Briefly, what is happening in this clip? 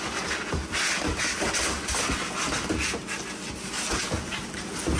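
Irregular rustling and handling noise, with scattered soft knocks, from fan parts and packaging being pulled out of a cardboard box.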